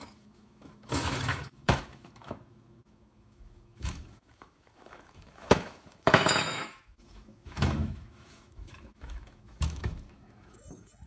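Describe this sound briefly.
Kitchen handling noise: a series of irregular knocks and thunks as a cutlery drawer and doors are opened and shut and things are picked up, over a faint steady hum.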